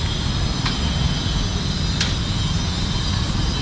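Wind buffeting the camera's microphone: a steady, uneven low rumble while walking outdoors, with two faint ticks about one and two seconds in.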